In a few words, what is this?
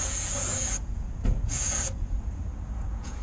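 spray can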